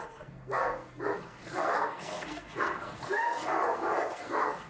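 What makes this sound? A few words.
dog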